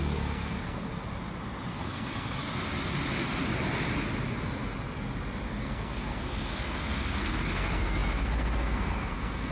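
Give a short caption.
Traffic passing on a rain-soaked highway: tyres hissing on the wet road as trucks, coaches and cars go by one after another, each pass swelling and fading. The low hum of heavy vehicles' engines comes through with some of the passes.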